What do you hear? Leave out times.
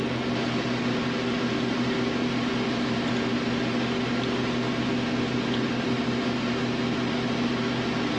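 Steady mechanical hum of a running fan, a constant whoosh with a low drone that does not change.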